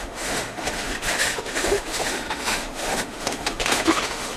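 A hand saw rasping through ice in irregular scraping strokes.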